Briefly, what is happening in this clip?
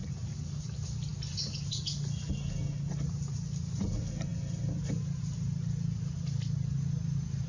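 Steady low hum of a running engine.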